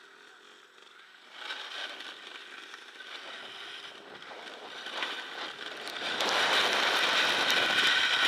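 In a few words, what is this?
towed sled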